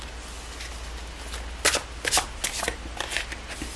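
A deck of tarot cards being shuffled by hand, heard as a quick run of short card snaps starting about two seconds in.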